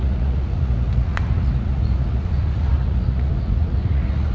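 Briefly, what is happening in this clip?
Steady low rumble of wind buffeting the microphone outdoors.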